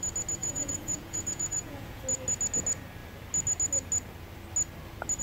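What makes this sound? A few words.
thermometer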